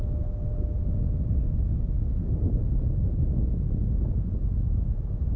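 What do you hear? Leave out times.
F-35B's jet engine running as the jet taxis, a steady low rumble with a faint thin whine coming and going, mixed with wind on the microphone.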